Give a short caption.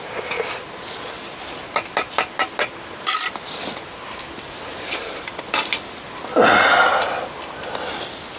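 Hand work on brickwork: intermittent scrapes and rubs of tools against brick and mortar.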